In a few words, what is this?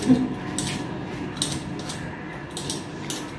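potato peeling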